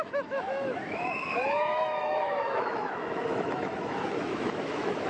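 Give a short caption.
Riders on the Expedition Everest roller coaster screaming: several rising and arching cries over the steady rush of wind and the train running on its track.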